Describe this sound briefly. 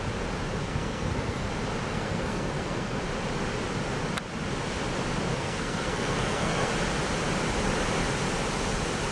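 Steady roar of heavy storm surf mixed with strong wind.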